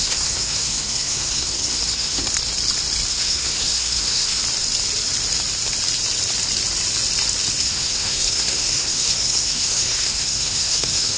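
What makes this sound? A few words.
water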